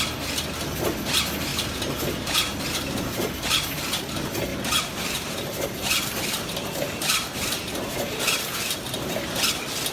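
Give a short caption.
Stainless steel wire mesh weaving loom running.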